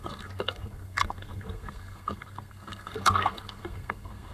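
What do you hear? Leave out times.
Choppy sea waves slapping and splashing over a waterproof action camera at the surface.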